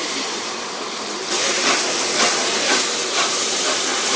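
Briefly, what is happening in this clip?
Three-cylinder Peppercorn A1 steam locomotive 60163 Tornado hissing steam.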